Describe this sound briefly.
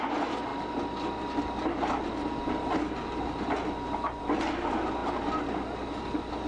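Soilmec piling drill rig running steadily while its rotary drive spins the opened belling tool to throw out the packed dirt, with irregular knocks and clanks throughout.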